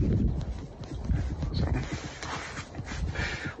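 Handling noise: a cluster of low thumps and rubs, heaviest in the first half second with a few more over the next two seconds, as a hand moves against the phone right at its microphone.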